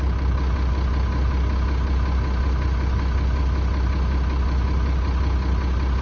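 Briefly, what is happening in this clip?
Link-Belt 3400 excavator's diesel engine running steadily.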